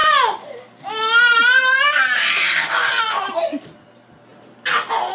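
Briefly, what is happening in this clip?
A one-year-old toddler squealing and laughing with excitement: about five high-pitched squeals that rise and fall, some clear and some breathy.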